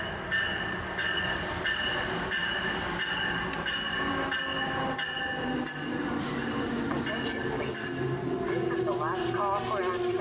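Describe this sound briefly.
Amtrak Northeast Regional train, led by an ACS-64 electric locomotive, approaching and pulling into the station. It grows steadily louder.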